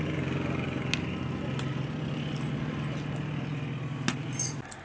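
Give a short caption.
Large aluminium pot at a rolling boil over a wood fire.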